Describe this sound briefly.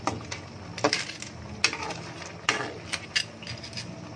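A pot of clam soup boiling with a steady hiss.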